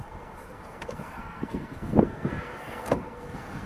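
Second-row tilt-and-slide seat of a Dodge Journey being released by its lever and pushed forward on its track, with a sharp click or knock about two seconds in and another about three seconds in over light handling rustle.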